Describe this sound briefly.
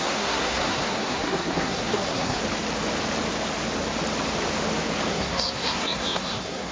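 Steady rush of water along the bow of a moving boat, with a low, even engine hum beneath.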